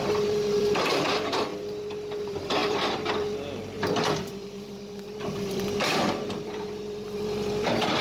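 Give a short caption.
Crawler excavator running under load with a steady hum, and repeated sharp knocks while the bucket digs.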